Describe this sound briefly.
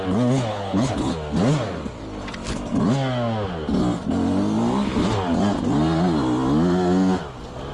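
Yamaha YZ125X two-stroke dirt bike engine, revving up and down constantly as it is ridden, with frequent knocks and rattles.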